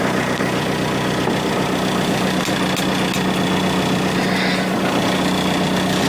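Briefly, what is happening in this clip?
1989 Volkswagen Caddy Mk1's 1.6-litre diesel engine idling steadily, heard from inside the cab, with a few light clicks.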